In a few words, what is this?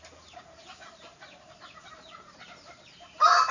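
rooster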